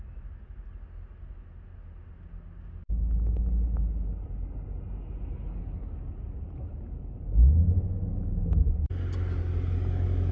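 Car engine and road rumble heard from inside a moving car, with the engine revving up loudly about seven and a half seconds in. Then, outdoors, a car engine idling with a steady low hum.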